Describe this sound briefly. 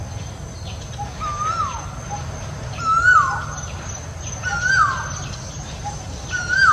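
A bird calling.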